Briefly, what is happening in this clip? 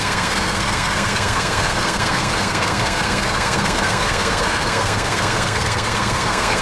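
Union Pacific 844's steam whistle blowing long blasts, several notes sounding together as a chord.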